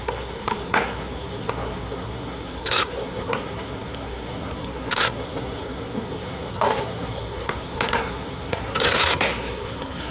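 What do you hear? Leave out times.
Baseballs popping into leather gloves during a game of catch.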